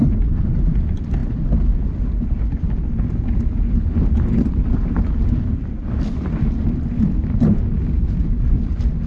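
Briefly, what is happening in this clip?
Mountain bike rolling slowly over a dirt singletrack, heard through a handlebar-mounted camera: a steady low rumble from the tyres and bike vibrating on the rough ground, with scattered sharp knocks and rattles over bumps.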